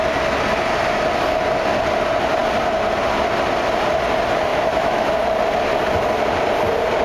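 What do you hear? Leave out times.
Inside a BART train car running through a tunnel: steady, loud running noise from wheels and track with a pitched whine held throughout.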